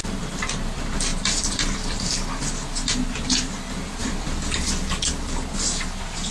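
Eating sounds of people eating rice with their hands: irregular soft clicks and smacks from chewing and from fingers mixing rice on plates.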